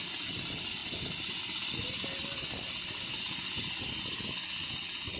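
Richpeace automatic pattern sewing machine running, its needle stitching rapidly through fabric clamped in the frame as the head travels across the work: a steady mechanical whir with a fast needle rattle and a constant hiss.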